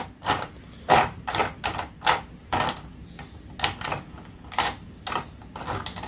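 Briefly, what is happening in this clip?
Hard plastic pieces of an action-figure display base and its peg clicking and tapping together as they are handled.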